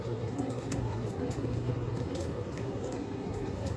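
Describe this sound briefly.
Close-up eating sounds: chewing, with irregular small clicks and smacks as food is picked apart and eaten by hand, over a steady low background hum.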